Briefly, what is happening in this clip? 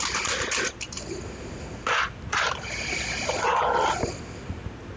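Cookie dough being scooped with a metal cookie scoop and dropped in mounds onto a mat-lined baking sheet.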